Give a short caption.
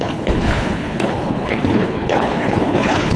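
Fireworks going off all over a city: a constant rattle of bangs and crackles from many rockets and shells bursting near and far, with frequent sharp, loud reports.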